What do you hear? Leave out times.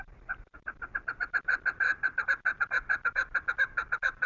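Chukar partridge calling.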